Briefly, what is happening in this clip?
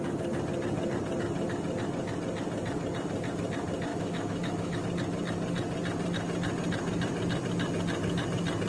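Automatic 300x300 table napkin paper folding machine running.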